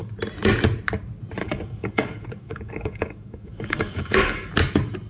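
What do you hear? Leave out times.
Punch-down tool clicking as it forces Cat5 conductors into a faceplate's insulation-displacement terminals and its cutter trims the wire ends: a handful of sharp clicks with light ticks of handling between.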